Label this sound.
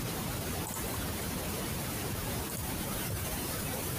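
computer click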